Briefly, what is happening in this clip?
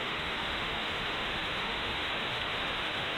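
Loud, steady static hiss from a dashcam's recording.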